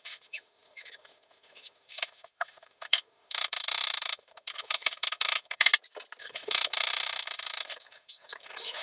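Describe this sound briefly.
Kitchen cabinet panels being pried and pulled apart by hand.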